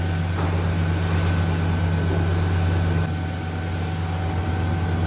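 Steady low electric-motor hum of ice cream processing machinery: the agitator motor of a stainless mixing vat running and stirring the mix, with a faint high whine over it. The hum dips slightly and changes character about three seconds in.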